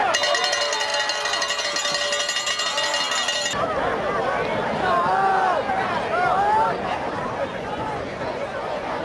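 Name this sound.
cowbell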